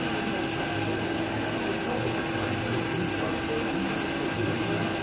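Norden bombsight's mechanism running with a steady mechanical whir and a constant hum as its knobs are worked during the bombing approach.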